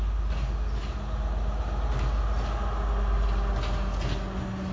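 Sri Lanka Railways Class S12 diesel multiple unit pulling into the station: a steady low rumble of engine and wheels on the rails, with a steady hum that grows stronger over the second half.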